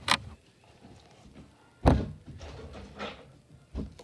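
A few dull thumps and knocks, the loudest about two seconds in, with soft rustling between them.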